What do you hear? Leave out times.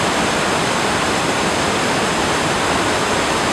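River water rushing steadily, an even noise without breaks or changes.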